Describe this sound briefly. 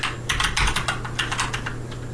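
Typing on a computer keyboard in quick runs of key clicks.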